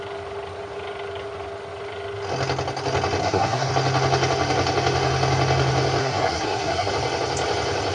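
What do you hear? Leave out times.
Small metalworking lathe running with a milling slide, its cutter milling a slot in a bar-stock socket tool.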